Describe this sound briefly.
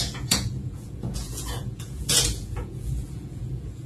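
A handful of light clicks and knocks from small objects being handled and set down on a bathroom counter, over a steady low hum.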